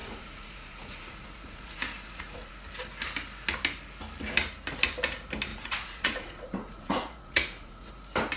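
Slotted spatula stirring raw lamb pieces and sliced onions in a stainless steel pan, with irregular scrapes and clicks against the metal starting about two seconds in, over a faint sizzle from the pan on the heat.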